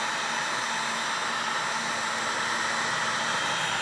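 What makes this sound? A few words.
heat gun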